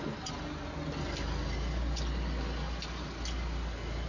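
A low steady rumble, with faint scattered clicks from a man chewing a mouthful of raw snail meat.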